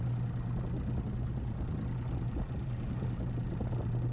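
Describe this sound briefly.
Mercury Optimax 200 HP direct-injection two-stroke outboard running steadily at speed, with the hull slapping across wind-driven chop and wind rushing past.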